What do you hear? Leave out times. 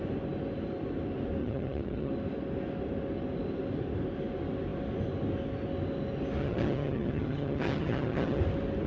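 New York City Subway R188 car running at speed through a tunnel.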